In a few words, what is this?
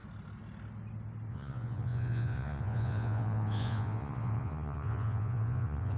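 engine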